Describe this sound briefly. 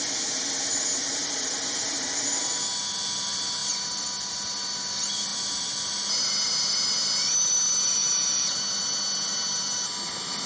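Steady aircraft turbine whine over a rushing hiss.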